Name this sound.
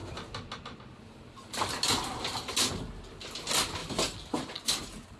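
elevator gate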